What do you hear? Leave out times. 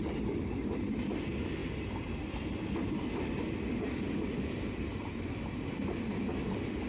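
An Indian Railways passenger train's coaches rolling past: a steady rumble of wheels on the track, with short high-pitched squeals now and then.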